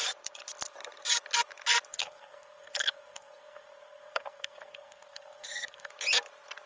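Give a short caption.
Cordless drill/driver driving wood screws into a plywood cabinet box in short bursts with brief squeals.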